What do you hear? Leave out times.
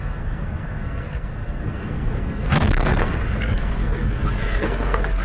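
Steady low rumble of a car driving on a snow-covered highway.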